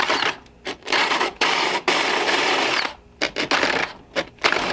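Power drill with a 1 1/8-inch paddle bit boring down into a rigid foam skull, run in about four bursts of rasping grinding, the longest about two seconds in the middle.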